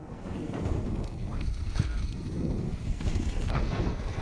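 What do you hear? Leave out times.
Wind buffeting an action-camera microphone, with a heavy low rumble.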